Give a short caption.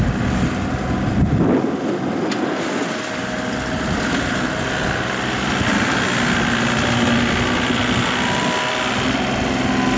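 Small Kubota tractor's diesel engine running steadily under load as it tills a muddy, flooded rice paddy.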